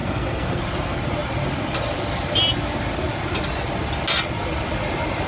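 A sandwich frying on a large flat griddle, with a metal spatula scraping and clinking against the griddle a few times. The sharpest clink comes about three and a half seconds in. A steady low rumble runs underneath.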